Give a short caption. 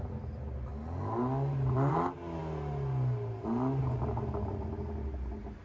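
BMW Z4 roadster engine through its sports exhaust.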